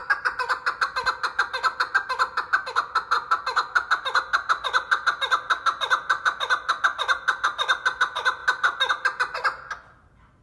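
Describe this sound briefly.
Chukar partridge calling.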